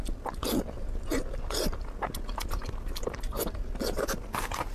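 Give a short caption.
Close-miked mouth sounds of eating noodles and boiled eggs: chewing, slurping and wet lip smacks, a steady run of short irregular clicks.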